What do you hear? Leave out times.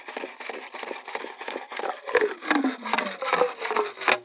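Liquid pouring from a hose into the funnel inlet of a biodigester pipe, splashing and gurgling as it drains down, with a few falling gurgles.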